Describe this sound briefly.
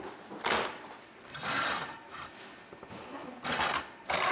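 Irregular handling noises.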